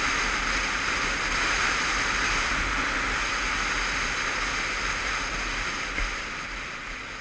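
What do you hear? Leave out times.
Wind rushing over a helmet-mounted camera on a moving motorcycle, with engine and road rumble underneath.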